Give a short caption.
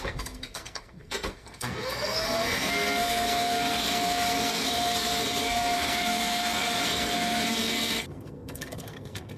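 A Shark bagless upright vacuum cleaner running steadily with a constant whine.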